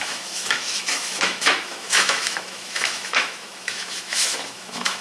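Paper pattern pieces handled and slid across a paper sheet: a string of short, irregular rustles and scrapes.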